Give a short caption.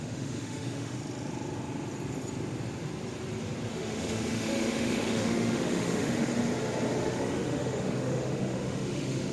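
Motor vehicle traffic.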